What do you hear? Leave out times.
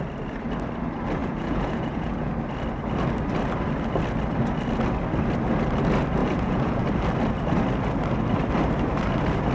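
Car driving along a mountain forest road, its tyre and engine noise picked up by a dashboard camera inside the cabin.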